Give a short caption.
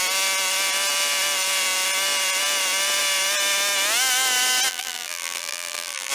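Small chainsaw running at a steady speed, held clear of the wood and not cutting.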